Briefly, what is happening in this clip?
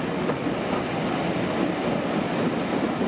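Steam-hauled passenger train running, heard from an open carriage window: a steady rumble of wheels on rail that swells as the train passes under a bridge and into a tunnel.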